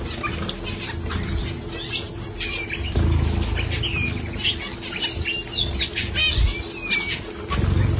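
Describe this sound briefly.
Budgerigars chirping and chattering in many short rising and falling calls, with scattered sharp clicks.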